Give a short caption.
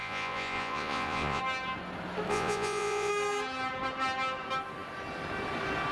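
Truck air horns sounding in long, steady blasts, the pitch changing from one blast to the next, over the noise of trucks driving.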